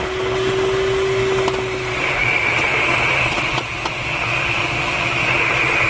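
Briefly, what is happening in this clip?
Steady rush of airflow inside a DG-1001 glider's cockpit in gliding flight.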